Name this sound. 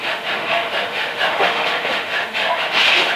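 knocks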